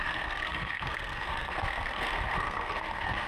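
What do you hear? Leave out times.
Knobby mountain-bike tyres rolling over a gravel and dirt track, with wind buffeting the microphone.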